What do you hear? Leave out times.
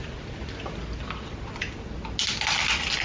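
Crunching of hard-shell corn tacos being bitten and chewed: a few scattered crunches.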